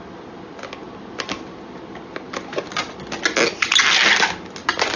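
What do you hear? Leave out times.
Long latex modelling balloons rubbing and squeaking against each other and against the hands as they are twisted and bent into shape, in irregular bursts with short pauses.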